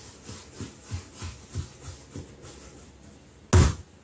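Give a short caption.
Hands working a ball of cookie dough on a floured table: faint soft pats and taps.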